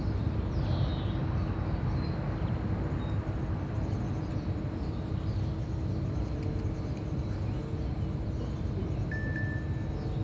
Zeppelinstraße, Bitterfeld-Wolfen, Deutschland - Heraeus factory
In the midst of a huge factory for glass fiber, Heraeus, distant machine hums and humans mingle. Binaural mix from an ambisonic recording with a Sennheiser Ambeo
19 May 2022, 08:48